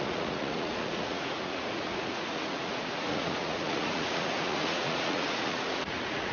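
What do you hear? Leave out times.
Sea surf breaking and washing over rocks around a jetty's piles, with wind buffeting the microphone.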